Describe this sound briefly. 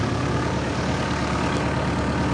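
Mahindra Yuvo 575 DI tractor's four-cylinder diesel engine running steadily while the tractor drives, heard close up from the driver's seat.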